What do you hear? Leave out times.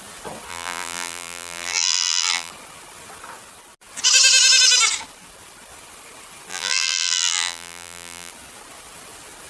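Goat bleating.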